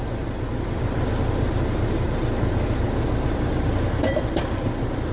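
Semi-truck diesel engine idling steadily, a low rumble heard from inside the cab. Two short sharp clicks about four seconds in.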